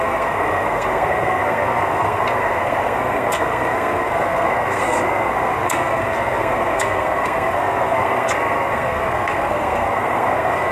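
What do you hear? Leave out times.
Eating sounds: scattered light clicks and smacks as food is picked from a glass dish and chewed, over a steady background hum.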